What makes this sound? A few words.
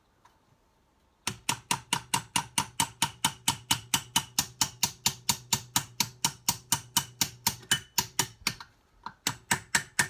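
hammer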